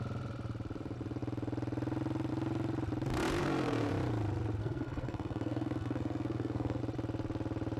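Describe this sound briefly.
1974 CCM scrambler's BSA-based four-stroke single-cylinder engine running on the stand.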